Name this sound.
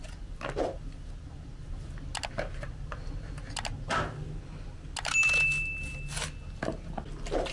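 kitchen utensils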